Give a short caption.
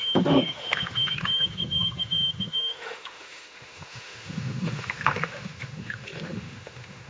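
Water lapping and splashing against a canoe, uneven and low, with small clicks and drips.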